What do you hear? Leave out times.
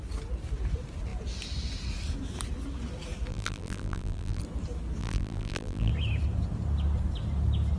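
Fresh banana leaves rustling and crackling with scattered sharp clicks as they are folded into a packet by hand.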